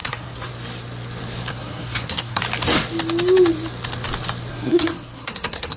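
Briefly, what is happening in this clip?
Rummaging through a bag of plastic wrappers, cups and small toys: fast, irregular clicking and crinkling in clusters.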